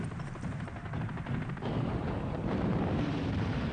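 Battle sounds: rapid gunfire crackling over a continuous low rumble of explosions, getting louder a little under three seconds in.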